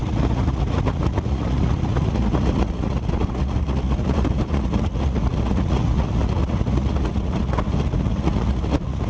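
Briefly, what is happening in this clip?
2007 Harley-Davidson Street Bob's V-twin engine running at a steady cruise, mixed with wind rushing over a helmet-mounted microphone.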